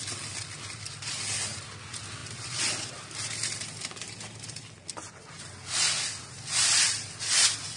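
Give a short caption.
Crumbly lumps of red dirt being crushed and rubbed by hand against a metal mesh sieve, a gritty crunching rasp in repeated strokes as the powder is worked through the mesh.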